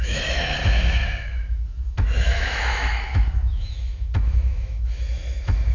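A young woman breathing heavily, about five long audible breaths in and out, with a few faint thumps between them.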